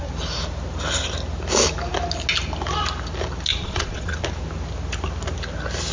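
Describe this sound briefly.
Close-up chewing of mango salad eaten by hand: irregular wet mouth clicks and crunches, a few of them louder.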